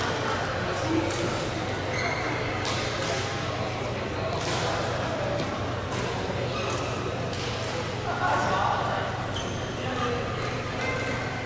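Badminton rackets striking shuttlecocks in a large, echoing hall: sharp hits come irregularly every second or two from this and neighbouring courts, with short high squeaks from shoes on the court floor. Players' voices are heard in the background over a steady low hum.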